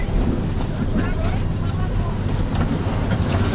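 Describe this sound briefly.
A car running steadily, heard from inside the cabin as it drives slowly along a street.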